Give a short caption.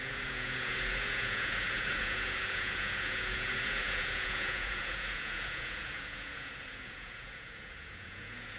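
Arctic Cat XF 1100 Turbo snowmobile's turbocharged three-cylinder four-stroke engine, heard on board while trail riding.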